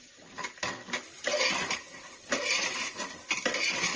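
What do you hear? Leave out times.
Onion and chickpeas frying and sizzling in a pan of hot oil.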